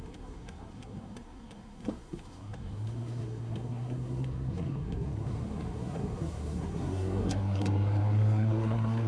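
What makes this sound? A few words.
car engine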